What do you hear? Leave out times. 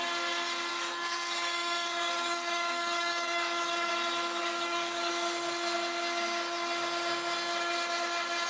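Homemade CNC router's spindle running with a steady high whine as it cuts the outer surface of an RC airplane wing.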